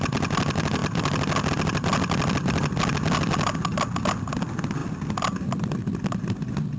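Loud, steady low rumble with many sharp clicks and knocks: the microphone of a head-mounted camera being rubbed and buffeted by close, dark cloth or gear as the wearer moves behind cover.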